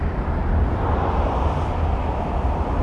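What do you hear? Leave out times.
A car driving in city traffic: a steady low rumble of engine and road with tyre noise, swelling a couple of times as the traffic noise rises and falls.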